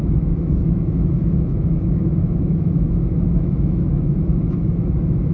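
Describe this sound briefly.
Airliner cabin noise while taxiing: the Airbus A320-232's IAE V2500 turbofans running at taxi power, heard through the fuselage as a steady low drone.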